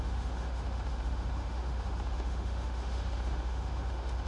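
Semi-truck diesel engine idling: a steady, unbroken low rumble.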